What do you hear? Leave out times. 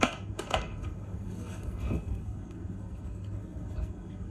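Oil-based coloured pencil scratching across paper as a small area is coloured in.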